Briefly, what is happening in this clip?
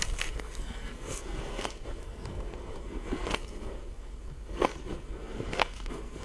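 A person chewing mouthfuls of soft, crumbly coloured ice close to the microphone.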